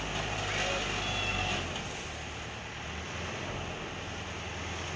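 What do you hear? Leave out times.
Tractor engine running while its hydraulic tipping trailer unloads a load of sand.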